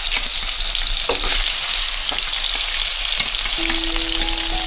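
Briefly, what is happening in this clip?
Rui (rohu) fish steaks, rubbed with salt and turmeric, sizzling in hot oil in a kadai as they are shallow-fried.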